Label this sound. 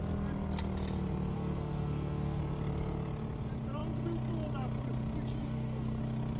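outboard motor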